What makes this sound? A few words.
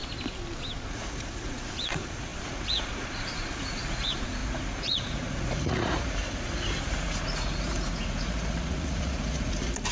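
pony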